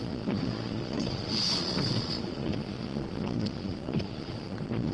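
Car driving on a wet road, heard from inside: steady tyre and engine noise with a high steady whine, and a short regular stroke repeating about every three-quarters of a second.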